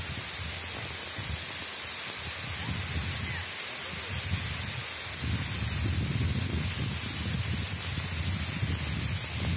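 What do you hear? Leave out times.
Mountain waterfall rushing: a steady hissing roar of falling water over rock, with an uneven low rumble that swells and fades underneath.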